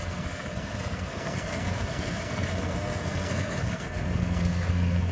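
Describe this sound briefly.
Rice combine harvester's engine running steadily while harvesting, a loud, even drone.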